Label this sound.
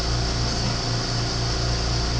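hum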